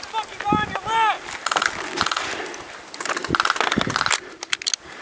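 Airsoft electric guns firing short full-auto bursts, each a quick run of rapid clicks, about two seconds in and again near four seconds, with a single sharp crack just after. Distant shouting comes in the first second or so.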